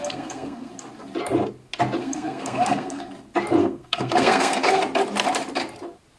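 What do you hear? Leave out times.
Electric sewing machine stitching fabric in a series of short stop-start runs.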